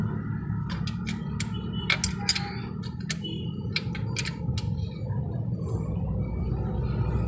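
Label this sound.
hand tools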